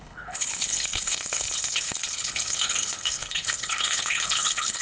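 Hot cooking oil sizzling and crackling in a pan on the stove, a dense spitting hiss that starts suddenly about half a second in.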